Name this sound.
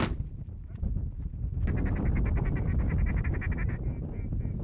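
goose calls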